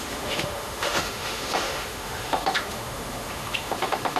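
Scattered light metal knocks and clanks from an engine hanging on a hoist as it is lowered and shifted into the engine bay. A quick run of rapid clicks follows near the end.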